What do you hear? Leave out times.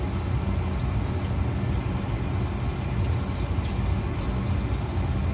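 Kitchen range hood fan running steadily over green beans frying in a pan on medium-high heat, a continuous sizzle over the fan's low hum.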